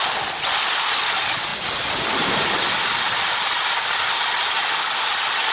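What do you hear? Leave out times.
Corded electric drill boring into a redwood blank.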